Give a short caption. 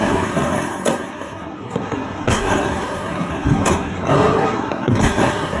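Aerial fireworks shooting up and bursting overhead.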